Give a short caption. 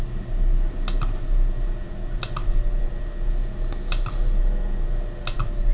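Computer clicks.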